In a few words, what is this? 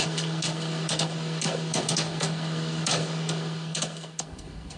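paintbrush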